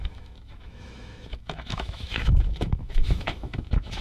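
Paper and cardboard being handled: a cardboard LP jacket is opened and a folded paper puzzle poster is pulled out and unfolded, giving irregular rustles and light knocks that start about one and a half seconds in, with one sharper tap about three seconds in.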